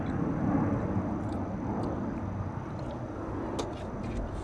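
A steady low rumble of outdoor background noise that slowly fades, with a couple of faint clicks.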